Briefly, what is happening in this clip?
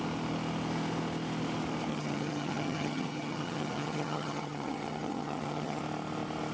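Kazuma ATV engine running steadily as the four-wheeler is ridden along.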